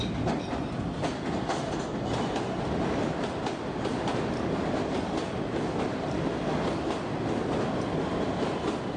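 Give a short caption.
Passenger train passing close at a station platform.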